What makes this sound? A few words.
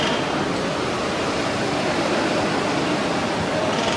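electric train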